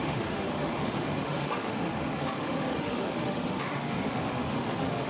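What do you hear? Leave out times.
Steady, even machinery noise of an industrial shrimp cooking line running, with conveyor belts, pumps and cooking equipment all in operation. A faint high whine is held under it.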